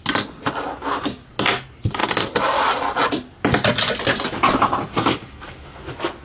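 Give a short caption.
Fingerboard being ridden on a wooden desktop: its small wheels rolling with a rough whir, between many sharp clacks of the board striking the wood.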